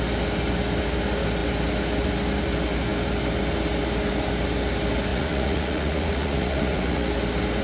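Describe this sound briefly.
Steady machine hum with a constant mid-pitched tone over a low rumble, unchanging throughout.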